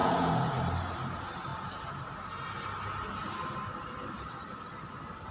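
Chalk scratching and tapping faintly on a blackboard as a line of words is written, over a steady background noise.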